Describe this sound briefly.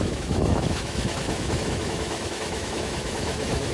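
A fishing boat's engine running steadily, with rattling and a rush of wind and water.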